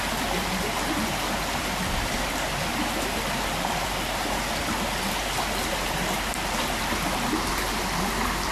Soundscapes > Nature
Sound of the river flowing and waterfall at the beck in Keighley, West Yorkshire